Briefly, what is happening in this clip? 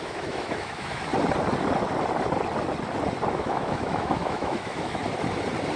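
Small Black Sea waves breaking in the shallows and washing up a sandy beach as a steady rush of surf.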